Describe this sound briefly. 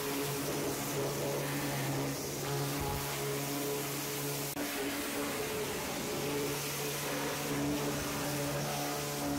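Industrial high-pressure washer (250 bar, 7.5 HP) spraying a water jet onto a dump truck's chassis and underbody: a constant hiss of spray over a steady machine drone that dips briefly now and then.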